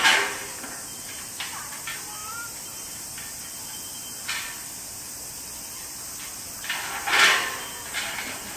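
An African elephant yanking and swinging a rubber tyre hung on a chain against a metal gate: a loud scraping rattle at the start and again about seven seconds in, with a few light knocks between.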